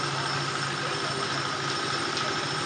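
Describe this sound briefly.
A dowel machine driven by a 10 HP diesel engine, running steadily while wooden strips are fed through its cutter heads and shaved into 19 mm broom-handle dowels.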